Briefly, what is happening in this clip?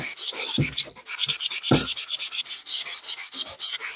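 Fine sandpaper on a sanding sponge, rubbed by hand in quick back-and-forth strokes along the porous edge of a board, smoothing it so it takes paint.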